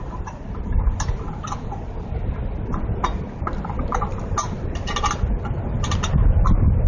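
Irregular metallic clicks and knocks of gloved hands working a removable silencer insert in a Nissan Skyline HCR32's muffler outlet, over a low rumble.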